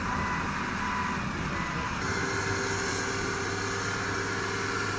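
Vehicle engine running steadily. About two seconds in, the sound changes to a heavy wheel loader's engine running as it works along the ash-covered road.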